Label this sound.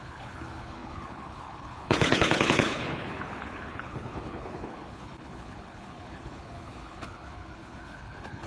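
gunfire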